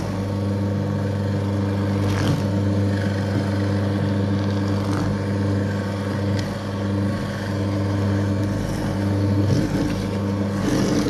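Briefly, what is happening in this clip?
National electric mochi maker's motor running steadily with a low hum as it kneads steamed glutinous rice into mochi, with a few soft knocks as the dough ball turns in the bowl. The rice is not yet fully smooth, and a few grains remain.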